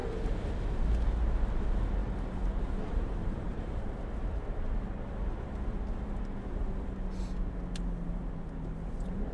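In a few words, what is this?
car engine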